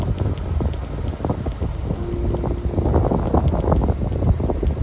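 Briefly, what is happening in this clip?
Wind buffeting the microphone in gusts, over a steady low rumble of travel at road speed.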